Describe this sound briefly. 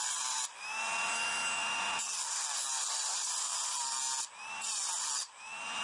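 Dremel rotary tool with a cut-off wheel slicing into the die-cast metal body of a 1:64 toy car: a steady high grinding hiss that dips briefly a few times.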